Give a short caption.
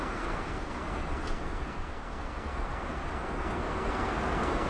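Jet engine noise from an Airbus A350-1000's Rolls-Royce Trent XWB engines: a loud, steady roar with a low rumble beneath, swelling and easing slightly.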